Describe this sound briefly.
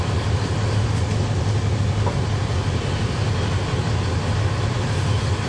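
Cummins ISL9 diesel engine of a NABI 40-SFW transit bus running with a steady low drone, heard from inside the rear of the bus.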